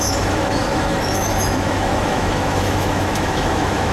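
Steady city street noise, a continuous traffic rumble, with a few faint high chirps in the first half.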